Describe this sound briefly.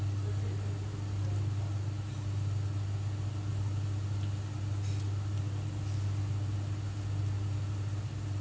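Kitchen cooker hood's extractor fan running with a steady low hum.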